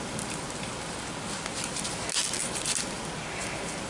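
Cross-stitch needle and floss being worked through Aida cloth by hand: light rustling with a few small sharp clicks, the sharpest a little past two seconds in and another near three seconds.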